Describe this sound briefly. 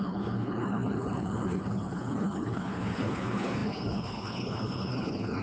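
Engine drone and road noise of a vehicle driving steadily at speed, heard from inside the cab, with a faint high whine that comes and goes.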